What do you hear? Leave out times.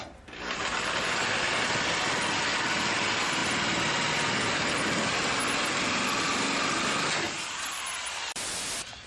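Small cordless cut-off tool with a cutting wheel slicing through the steel sheet metal of a 1967 VW Bus's front nose panel: a steady, high-pitched whine.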